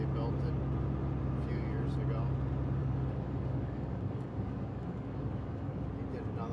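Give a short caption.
Truck's diesel engine running under way, heard from inside the cab, its note stepping in pitch a few times. A voice is heard at times over it.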